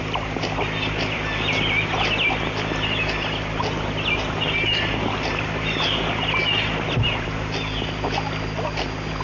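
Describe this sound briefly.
Small forest birds chirping and twittering over a steady low hum.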